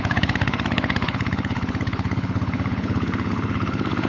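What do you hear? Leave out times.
Kubota RV125-2 single-cylinder diesel engine of a two-wheel hand tractor running steadily under load as the tractor churns through paddy-field mud.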